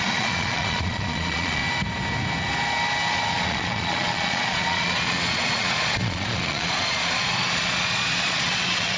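Two jet dragsters' turbojet engines running at the starting line with their afterburners lit: a loud, steady jet noise with high whining tones that rise slowly in pitch.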